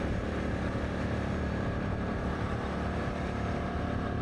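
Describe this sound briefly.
ATV engine running steadily at cruising speed, its pitch holding nearly level throughout.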